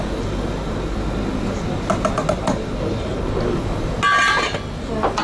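Utensils and food containers clinking and clicking while food is served, with a run of four or five sharp clicks and a few more near the end, over a steady low background hum. A brief, louder higher-pitched sound stands out a little past the middle.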